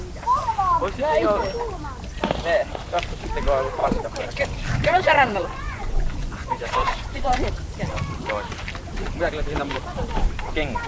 Nallikarin majakka, Oulu, Finland - Ambiance near the lighthouse of Nallikari on a warm summer day
People hanging around, cycling and skating around the lighthouse of Nallikari on the first proper summer weekend of 2020. Zoom H5 with default X/Y module.
24 May 2020, 17:11